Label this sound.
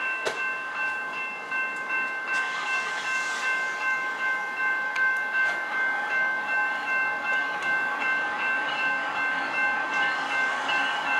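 crossing bell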